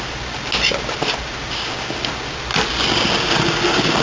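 Box cutter slitting the packing tape along the seam of a cardboard shipping box: a few light clicks and scrapes, one sharper click a little past halfway, and a scratchy sound near the end.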